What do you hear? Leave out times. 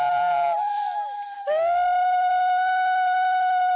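Conch shell (shankha) blown in two long, steady, loud blasts.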